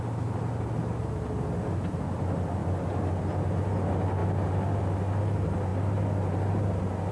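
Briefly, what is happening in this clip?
Heavy armored dump truck's engine running under way, heard from inside its lead-lined cab with a rumbling rattle.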